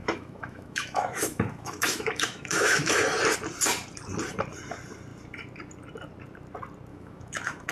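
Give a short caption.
Close-miked chewing and biting of sauced fried chicken: a drumstick's crispy batter crunching in short bursts, with quieter pauses between mouthfuls.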